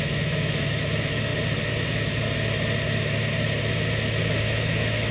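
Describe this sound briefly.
Steady drone of the B-25 Mitchell's twin Wright R-2600 radial engines and propellers in cruise, heard inside the cabin.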